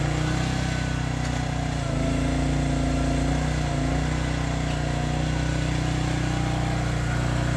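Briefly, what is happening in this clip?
Chery one-ton mini excavator's Briggs & Stratton 13.5 hp engine running steadily under load while digging, with a higher whine that wavers up and down in pitch as the arm and bucket work.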